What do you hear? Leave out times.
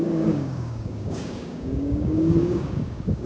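Can-Am Maverick X3 XRS Turbo R's turbocharged three-cylinder engine revving up and falling back several times.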